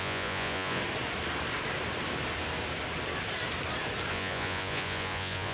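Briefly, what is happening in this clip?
Steady hiss of wind and surf on a shingle beach, with scattered small clicks and a few faint gull calls.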